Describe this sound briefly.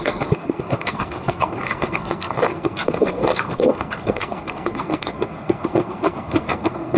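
Close-miked chewing and wet lip smacking while eating boiled beef and rice, a steady run of irregular mouth clicks, with a few sharper clicks standing out.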